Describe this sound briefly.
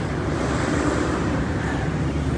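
Roadside traffic.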